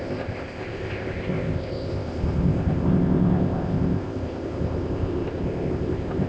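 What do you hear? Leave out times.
Long-tail boat engine running steadily, driving a steel barge along a canal.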